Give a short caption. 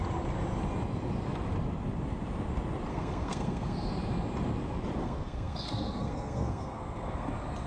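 Go-kart running at racing speed, its motor and rushing air heard from the driver's helmet, with several brief high tyre squeals as the kart slides through corners on a slippery concrete track.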